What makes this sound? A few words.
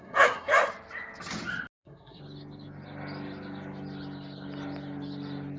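airplane engine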